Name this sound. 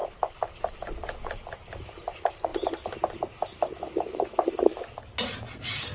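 stirring utensil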